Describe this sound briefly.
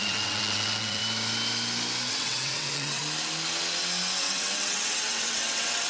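Turbocharged Mitsubishi 4G63T inline-four running under load on a dyno.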